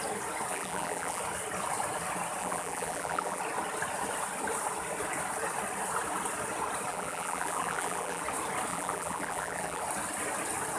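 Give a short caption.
Small rocky stream running steadily, with water splashing down two little cascades between boulders into shallow pools. A steady high-pitched hiss sits above the water sound.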